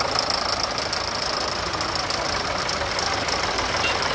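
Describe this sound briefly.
Several vintage Ford and Fordson tractor engines running at low speed as the tractors drive slowly past one after another.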